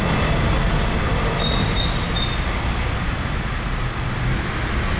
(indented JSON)
{
  "title": "Xiangshan Station, Hsinchu City - The old little station",
  "date": "2017-01-16 12:23:00",
  "description": "The old little station, In the station hall, Train traveling through",
  "latitude": "24.76",
  "longitude": "120.91",
  "altitude": "6",
  "timezone": "GMT+1"
}